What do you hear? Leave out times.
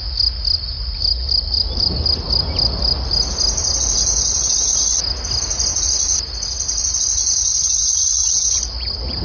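Insect chorus: crickets chirping in a steady, rhythmic trill over a low rumble.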